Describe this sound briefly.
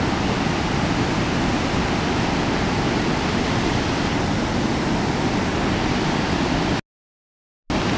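Steady rush of a wide waterfall and the whitewater rapids below it, a dense even noise.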